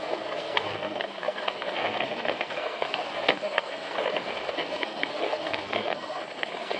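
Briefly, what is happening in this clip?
Plarail battery-powered toy train running along plastic track: a steady whirr of its small motor and gears with frequent small clicks and rattles.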